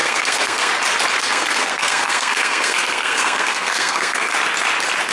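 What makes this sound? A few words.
applause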